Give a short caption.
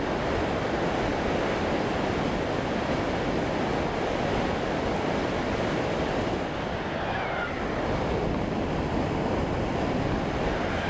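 Steady, loud rush of wind buffeting the microphone of a camera mounted on a hang glider in flight.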